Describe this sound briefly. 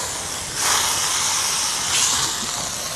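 Small fish frying in chili paste in a steel wok, sizzling in swells as a metal spatula stirs them, clinking and scraping against the wok.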